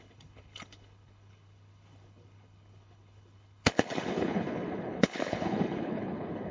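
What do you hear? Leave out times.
Three shotgun shots.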